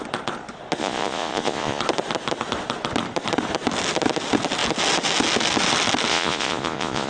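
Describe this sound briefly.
Gladiator 100-shot firework cake firing: a rapid, dense string of launches and bursts.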